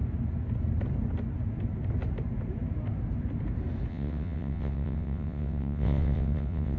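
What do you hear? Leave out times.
City bus running in traffic, heard from inside.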